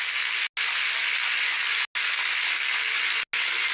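Audience applauding, steady, cut by three brief dropouts in the audio about every second and a half.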